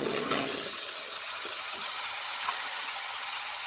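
Chicken chowmein sizzling steadily in a metal pan as the noodles are stir-fried and tossed with a metal slotted spoon, with a few light clicks of the spoon against the pan.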